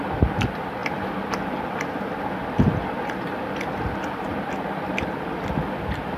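Eating by hand: small irregular wet clicks from chewing and fingers squishing rice and curry on a steel plate, with a couple of soft thumps, over a steady background hum.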